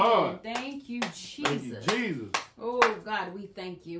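Voices calling out without clear words, broken by several sharp hand claps.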